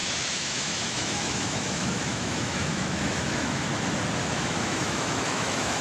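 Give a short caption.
Storm surf on the Black Sea: heavy waves breaking and foam washing up the shore, a steady, continuous rushing with no single breaker standing out.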